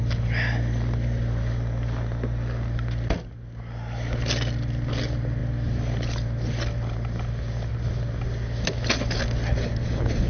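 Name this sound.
snow brush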